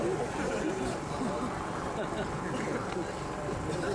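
Crowd of people murmuring and chattering, many voices at once with no one voice standing out.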